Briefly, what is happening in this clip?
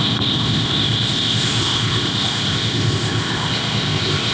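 Steady outdoor background: an even, high drone like insects over a low rumble like distant traffic.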